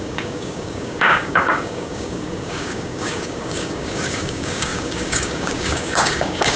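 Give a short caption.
A silicone spatula scraping and knocking against a glass mixing bowl as sugar is worked into cream cheese, with scattered sharp clinks on the glass.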